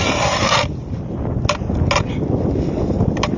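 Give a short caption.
Hand-cranked ice auger boring into lake ice: its steel blades scrape and crunch through the ice with each turn of the crank, with scattered clicks.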